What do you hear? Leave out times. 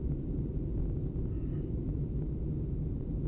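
Steady, loud low rumble of an Airbus A320's engines and rushing airflow, heard from inside the passenger cabin in flight.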